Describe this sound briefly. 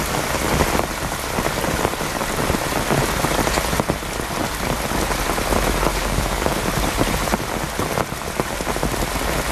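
Heavy rain falling steadily on a waterlogged yard and its puddles.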